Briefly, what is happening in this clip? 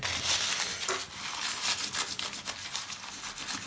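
Paper towel being folded.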